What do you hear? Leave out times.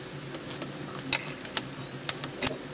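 Irregular small clicks and taps of a screwdriver and fingers against the inside of an opened MacBook Pro, prying the tight battery cable connector and the battery loose.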